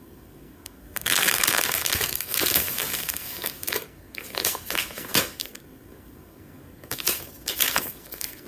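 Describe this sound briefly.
Crinkling of plastic candy packaging, the bags and individually wrapped cough drops, being handled in several irregular bursts with quiet gaps between.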